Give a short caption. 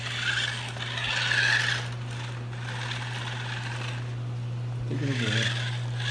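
Electric drive motors and gears of a small 1/24-scale double-sided stunt RC car whirring in short bursts as it is driven over a tile floor.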